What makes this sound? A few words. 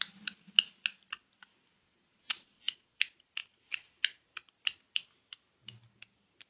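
clicks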